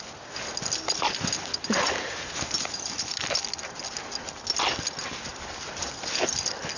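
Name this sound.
dog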